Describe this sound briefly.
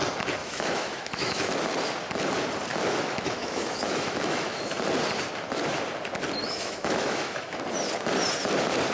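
Fireworks Crazy Category 3 combination Roman candle barrage firing continuously.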